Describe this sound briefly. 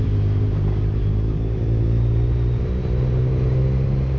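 Motorcycle engine running while riding.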